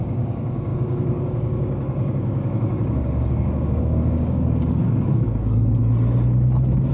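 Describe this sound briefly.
Heavy goods lorry's diesel engine heard from inside the cab while driving, a steady low hum whose note steps up and down several times as it changes gear and speed. A few sharp knocks cut through.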